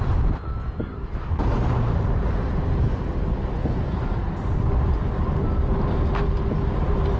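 Steady wind rush on the chest-mounted GoPro's microphone and tyres rolling on asphalt as a mountain bike is ridden, with a few faint clicks later on.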